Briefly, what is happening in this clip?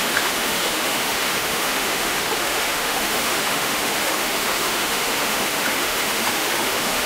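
Steady rushing noise like flowing water or rain.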